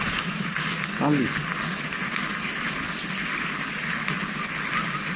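A steady, high-pitched drone of insects in tropical forest, with a few faint ticks and a sharper click near the end.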